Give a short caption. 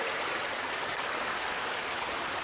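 Muddy rainwater runoff rushing steadily down an unpaved street.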